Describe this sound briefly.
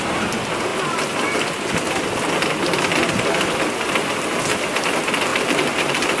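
Heavy rain pouring onto the street and surrounding surfaces, a steady hiss.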